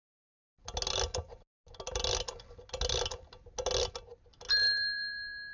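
Outro sound logo: four short, noisy, mechanical-sounding bursts about a second apart, then a single bright bell-like ding that rings out slowly.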